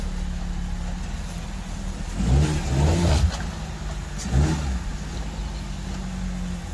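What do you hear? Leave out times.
Fiat Strada's 1.3 Firefly four-cylinder engine running at low speed under load as the pickup crawls over logs.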